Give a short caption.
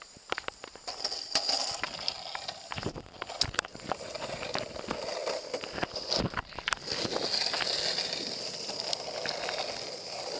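Longboard wheels rolling along pavement: a steady rolling noise broken by frequent sharp clicks and knocks.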